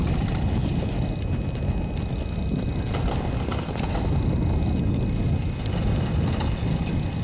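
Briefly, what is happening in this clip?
Wind buffeting the microphone with a low rumble during a ride up on a detachable high-speed quad chairlift.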